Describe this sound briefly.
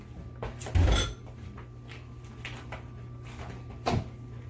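Kitchen handling sounds over a steady low hum.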